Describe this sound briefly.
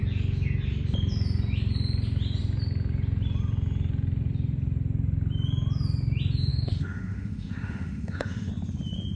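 Small birds chirping and calling now and then over a steady low rumble, like a distant motor.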